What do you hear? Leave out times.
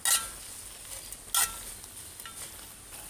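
A metal spatula stirring Malabar spinach leaves in an aluminium pot, with irregular clinks and scrapes of metal against the pot.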